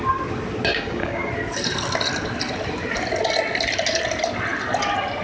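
Milk poured into a glass blender jar, a steady splashing fill with some ringing tones, after a single knock about half a second in.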